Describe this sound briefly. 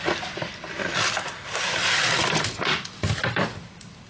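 Paper gift bag and wrapping rustling and crinkling as a present is taken out.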